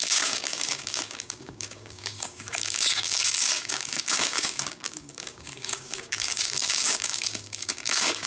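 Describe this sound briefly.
Foil wrappers of Topps trading card packs crinkling and tearing as they are ripped open and handled, one pack after another.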